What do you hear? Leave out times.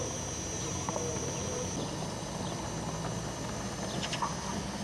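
Outdoor background with a low steady hum and a handful of short, sharp ticks scattered through it.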